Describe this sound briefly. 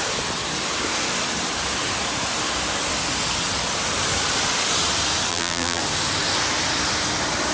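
A high-pressure car-wash wand sprays water against a car's bodywork, making a steady hiss that swells and eases slightly as the spray moves. A faint steady hum sits underneath.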